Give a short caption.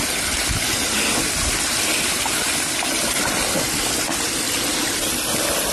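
Cow drinking from a tub of feed-mixed water, quiet wet sucking and slurping with a few short sharp splashes.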